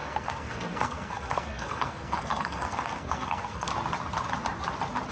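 Hooves of many Camargue horses clip-clopping in an uneven patter as the horses walk along a paved street. Near the end a short, louder rush of noise stands out above the hoofbeats.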